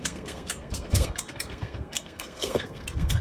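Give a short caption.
Close-up eating sounds: chewing and lip smacks, with many quick, irregular mouth clicks.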